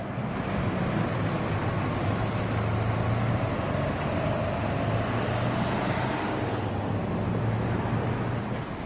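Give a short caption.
Emergency vehicle siren over road traffic.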